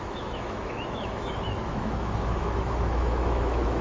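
Low diesel engine rumble of an approaching ALn 776 railcar, growing steadily louder from about halfway through. A small bird chirps a few times in the first two seconds over a steady high insect buzz.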